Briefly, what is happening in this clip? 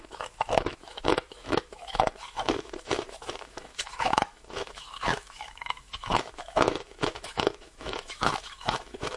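Hard ice being bitten and chewed, close to a clip-on microphone.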